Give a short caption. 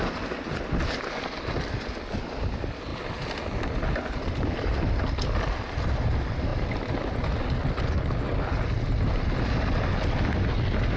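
Mountain bike ridden fast down a dirt singletrack: a steady rush of wind buffeting the handlebar-mounted camera's microphone over the rumble of the tyres on the trail.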